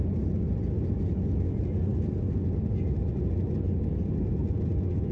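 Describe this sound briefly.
Aircraft engines and airflow droning steadily: a heavy low rumble with a faint steady whine above it.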